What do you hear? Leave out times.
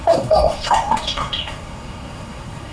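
African grey parrot making two short bursts of wordless chattering mimicry.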